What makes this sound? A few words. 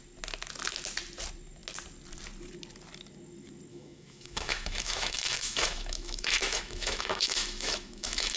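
slime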